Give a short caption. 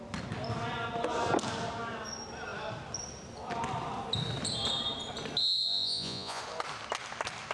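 Indoor basketball game: players' shouts and calls in a large gym hall, with the ball bouncing on the wooden court.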